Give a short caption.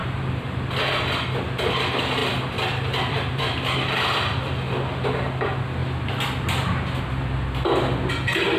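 Irregular metallic knocks, clicks and rattles as an aluminium stepladder is climbed and a ceiling fluorescent tube fixture is handled, over a steady low hum.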